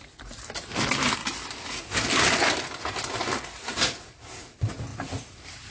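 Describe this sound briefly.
Intermittent rustling and a few light knocks from hands handling packaging on a tabletop.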